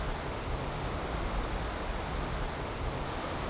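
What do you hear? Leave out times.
Ocean surf breaking and washing in over a shallow beach: a steady rushing wash with a strong low rumble underneath.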